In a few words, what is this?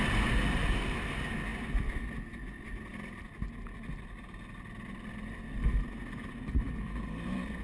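motorcycle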